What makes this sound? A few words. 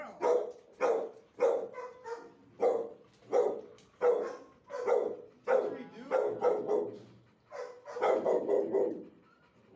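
dog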